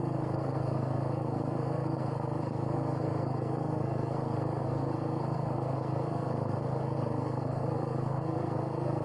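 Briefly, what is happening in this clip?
Quad (ATV) engine idling steadily.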